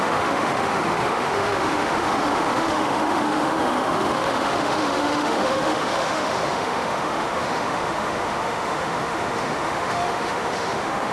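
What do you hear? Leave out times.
Street traffic.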